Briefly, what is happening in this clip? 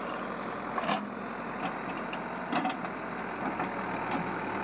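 Caterpillar 424B2 backhoe loader's diesel engine running steadily while the backhoe digs.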